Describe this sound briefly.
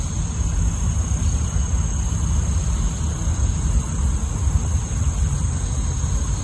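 Insects chirring steadily in a high, even drone over a constant low rumble.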